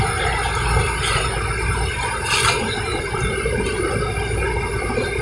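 Steady low outdoor rumble, with a couple of light clicks about one second and two and a half seconds in.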